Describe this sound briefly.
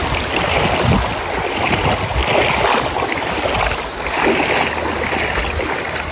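Wind buffeting the microphone over shallow water lapping and trickling at the shoreline.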